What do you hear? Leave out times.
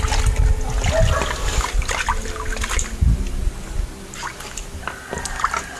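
Hands digging and groping through wet mud and shallow muddy water, with sloshing and scattered small clicks and knocks.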